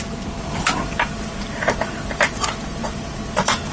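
Light clicks and taps of hands handling an opened plastic radio and its leads: about eight short, sharp clicks spread irregularly, the loudest a quick pair near the end.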